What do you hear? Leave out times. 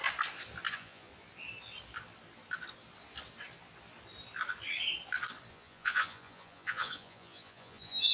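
White-rumped shama (murai batu) singing.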